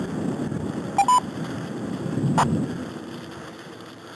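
Bicycle rolling over a leaf-covered dirt trail: a rough rumble of tyres and wind on the microphone that eases near the end. About a second in, a ham radio gives a short two-note beep, low then high, and a sharp click follows a little later.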